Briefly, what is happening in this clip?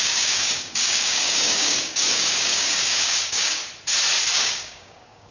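Paint spray gun hissing steadily as silver metallic base coat goes onto a car fender in long passes.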